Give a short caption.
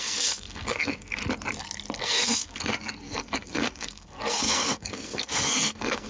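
Close-miked chewing of a mouthful of stir-fried ramen noodles with beef and bok choy.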